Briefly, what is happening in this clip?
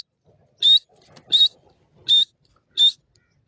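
Francolin (teetar) calling.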